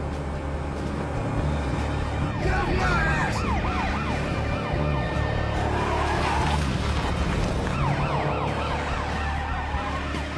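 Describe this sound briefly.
Car-chase sound: car engines running hard under repeated wavering tyre squeals and a police siren wail.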